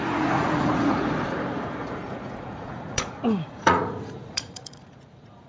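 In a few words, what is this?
hand tool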